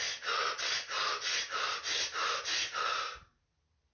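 A man breathing in quick, rhythmic gasps, about three breaths a second: the fast, involuntary breathing a cold shower sets off. The breathing stops abruptly about three and a half seconds in.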